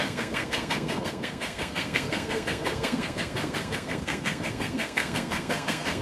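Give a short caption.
4-8-2 steam locomotive working its train, heard from a coach close behind.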